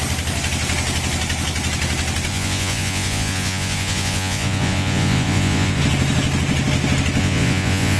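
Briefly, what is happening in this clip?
Band sawmill running and cutting through a log.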